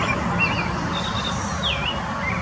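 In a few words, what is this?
traffic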